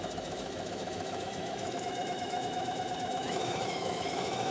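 Singer Facilita Pro household sewing machine running under its foot pedal, sewing a straight stitch through fabric with a steady, rapid needle rhythm. It gets a little louder from about three and a half seconds in, as the pedal is pressed further.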